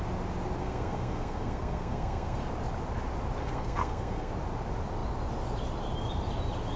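Puppies whimpering faintly: a short squeak about halfway through and a thin high whine near the end, over a steady low rumble.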